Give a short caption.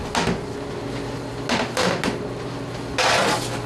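Bakery kitchenware clattering.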